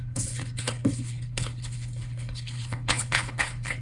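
Tarot cards being shuffled by hand: a few short snaps and flicks in the first second, then a quicker cluster about three seconds in, over a steady low hum.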